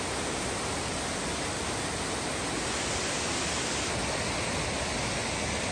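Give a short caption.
Whitewater river rapids rushing steadily over and between boulders, an even, unbroken noise of water.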